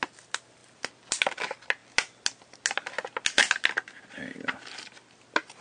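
Small plastic pieces or packaging handled close to the microphone: a run of irregular sharp clicks and crinkles, busiest through the middle.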